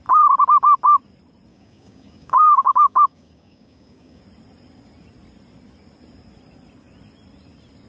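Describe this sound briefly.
Zebra dove (perkutut) cooing.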